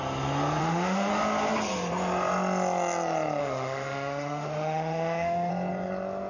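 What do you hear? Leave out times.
Ford Escort hatchback's engine pulling away under throttle.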